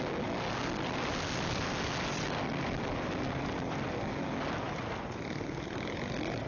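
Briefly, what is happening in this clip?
On-board sound of a motocross bike racing flat out.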